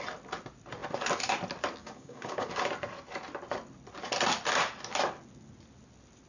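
Clear plastic packaging tray of a boxed action figure crinkling and crackling in irregular bursts as the figure is worked out of it, loudest about four seconds in, then stopping about a second before the end.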